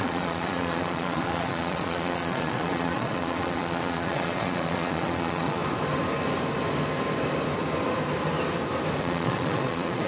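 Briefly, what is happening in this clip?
Open-end rotor spinning machine running.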